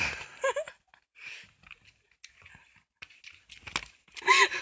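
Two-year-old orange tabby cat giving short meows at the start and a quick run of several brief meows near the end, which the owner takes for her being angry. A sharp tap sounds about three and a half seconds in.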